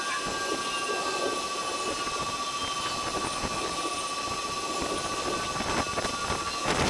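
Outdoor ambient sound sped up about twenty times into a steady rushing hiss, with a thin whistle-like tone and scattered short chirps. About six and a half seconds in it turns louder and rougher, full of crackling ticks.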